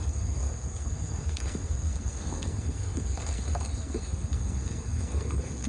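Footsteps with scattered clicks and rustles, over a steady high-pitched chirring of crickets or other night insects.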